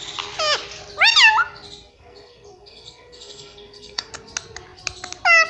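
Indian ringneck parakeet calling: a few sharp, high calls that slide steeply in pitch, loudest about half a second in and again near the end, with a quick run of small clicks in between.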